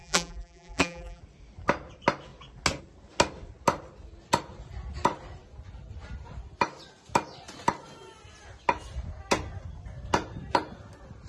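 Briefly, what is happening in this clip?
Heavy cleaver chopping chicken pieces on a wooden log chopping block.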